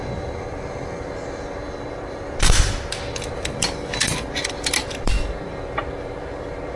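Karma Airguns SLS .25 calibre pre-charged pneumatic air rifle firing a shot: a sharp crack about two and a half seconds in, then several lighter clicks and a second loud crack about five seconds in.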